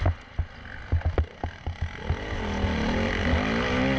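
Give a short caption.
Motocross bike engine heard from on board during a race, the revs rising and falling through turns and straights.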